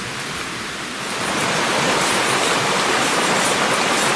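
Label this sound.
knife on wood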